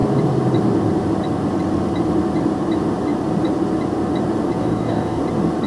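Box truck's engine running steadily, heard from inside the cab as the truck rolls to a stop, with a faint regular ticking about three times a second.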